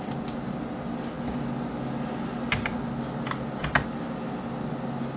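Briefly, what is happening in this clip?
Computer keyboard keys and mouse buttons clicking, a dozen or so separate clicks scattered irregularly.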